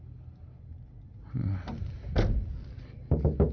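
A 2004 Nissan Serena's car door being shut with one sharp thud about two seconds in, followed by a few lighter knocks near the end.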